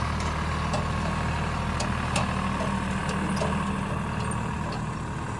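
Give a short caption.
Diesel engines of a JCB 3DX backhoe loader and a tractor working at a loading site, running steadily.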